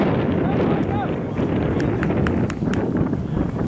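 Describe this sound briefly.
Wind buffeting an outdoor microphone: a loud, steady rush, heaviest in the low range.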